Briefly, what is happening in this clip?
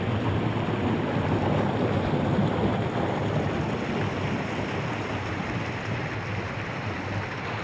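Steady rush of a small rocky creek, water running over stones.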